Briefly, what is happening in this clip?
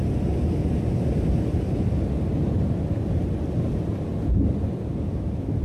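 Ocean surf washing over a rock shelf and wind on the microphone, a steady low rumble.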